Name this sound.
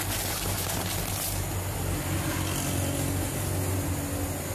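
plastic bag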